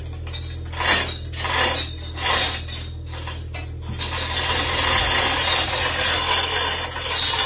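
Manual chain hoist (chain block) being worked to lower a heavy beam: the chain clatters and the pawl ratchets in a series of strokes well under a second apart, then turns into a continuous metallic rattle for the last few seconds.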